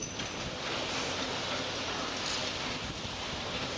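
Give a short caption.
Volvo excavator's diesel engine running steadily, with scattered knocks and clinks from its hydraulic concrete pulverizer crushing concrete.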